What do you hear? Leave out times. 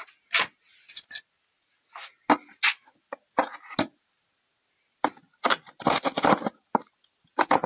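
Small wooden lamp box being handled and fitted against a wall: irregular knocks, taps and scrapes of wood, coming in short clusters.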